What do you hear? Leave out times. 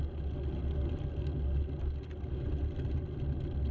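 Steady low drone of riding noise from a moving two-wheeler, with a constant hum and wind on the microphone.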